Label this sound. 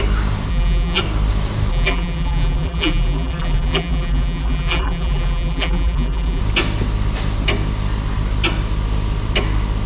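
clock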